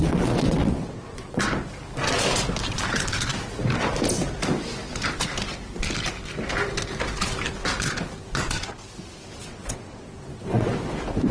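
Irregular knocks, scrapes and shuffling of people moving about on a wooden parquet floor, including a wooden chair pulled out and sat on.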